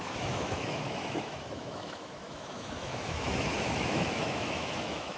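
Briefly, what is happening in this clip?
Small sea waves breaking and washing up a sand beach.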